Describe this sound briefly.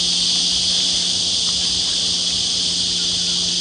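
Steady, high, unbroken droning of a cicada chorus.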